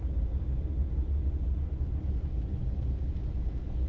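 Steady low rumble inside the passenger cabin of an Embraer E-190 airliner in flight: its turbofan engines and the airflow over the fuselage during the approach.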